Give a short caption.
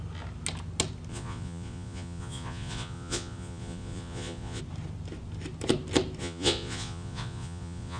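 Scattered small clicks and taps of a small Phillips screwdriver working tiny screws out of a laptop's internal USB board, with the screws and tool being handled and set down, over a steady low hum.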